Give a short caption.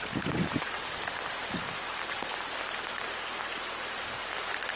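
Heavy rain falling on wet ground, a steady hiss dotted with the clicks of single drops.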